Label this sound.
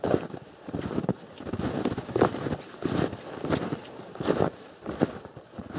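footsteps in snow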